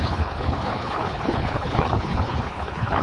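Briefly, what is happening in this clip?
Jet noise of a Boeing 787-9 airliner passing low overhead on landing approach, mixed with wind gusting on the microphone.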